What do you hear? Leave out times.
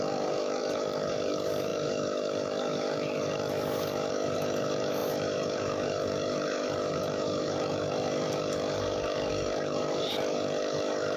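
Aquarium air pump humming steadily.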